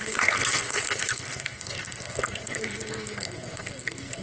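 A caught fish dropped into a small plastic bucket of water, with splashing and the plastic lid and bucket knocking and rustling in a quick flurry during the first second or so. Later a faint wavering call sounds in the background.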